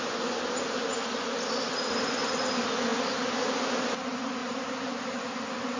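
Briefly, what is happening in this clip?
A honeybee colony swarming out of its Warré hive.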